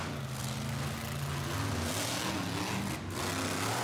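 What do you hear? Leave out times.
Krazy Train monster truck's engine running loud, revving up and easing off several times as the truck drives.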